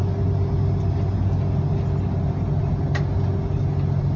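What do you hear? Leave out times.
Cabin noise inside an Airbus A330-300 taxiing: a steady low drone with a hum, from the engines at taxi power.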